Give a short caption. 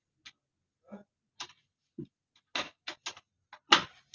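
Over a dozen sharp, irregular clicks and ticks as a hand works a fitting on a used Suzuki pickup engine that is not running.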